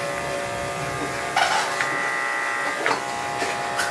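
Electric dog grooming clippers running with a steady buzz while the dog is trimmed, with a few brief noises over the hum about one and a half and three seconds in.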